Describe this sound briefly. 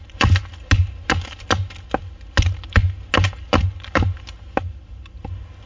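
Wood being chopped.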